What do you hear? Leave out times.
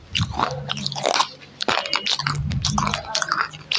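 Wet slate pencil bitten and chewed right at a clip-on microphone: a long run of sharp, irregular crunches and clicks.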